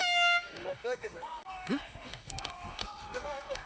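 A short air horn blast a fraction of a second in, followed by players' voices talking in the background.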